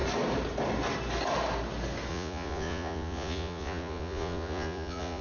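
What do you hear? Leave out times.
Packing tape on a cardboard box being cut and scraped open by hand.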